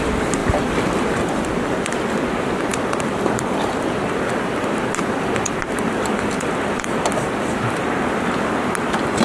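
Steady rush of a river running over rocks, with about ten scattered sharp clicks and taps.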